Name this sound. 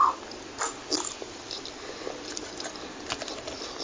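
chewing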